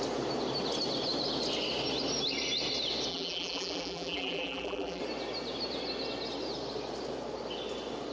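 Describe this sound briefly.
Birds singing and calling in repeated short phrases over a steady rushing background noise.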